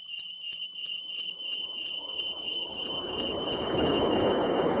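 A helicopter cockpit warning alarm beeps fast and high-pitched, about five beeps a second, as the helicopter falls after a pin snapped loose in the rotor mechanism. Beneath it a rushing noise swells and becomes the loudest sound over the last second or so.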